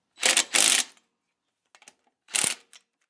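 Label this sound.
impact driver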